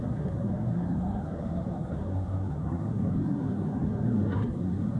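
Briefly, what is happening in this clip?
Lifted pickup truck's engine running under load as it drives through a mud pit, revving up and down.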